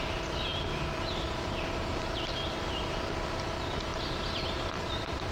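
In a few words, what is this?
bird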